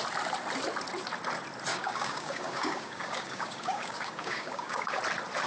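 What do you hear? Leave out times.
Small white puppy paddling and splashing in a plastic kiddie pool: water sloshing with many small splashes, and a few short dog whimpers.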